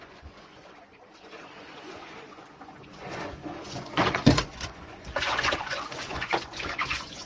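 A single loud thump about halfway through, then water splashing and pouring as cut fish pieces are rinsed in a plastic colander basket over a metal pot.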